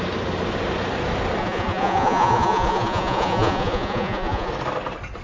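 John Deere utility tractor's diesel engine running while its three-point hitch is lowered, with a whine that rises and falls about one and a half seconds in. A couple of heavy knocks come near the end.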